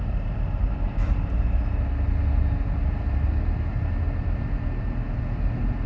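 Mobile cranes' diesel engines running steadily while holding a suspended steel truss beam: a continuous low rumble with a faint steady hum above it.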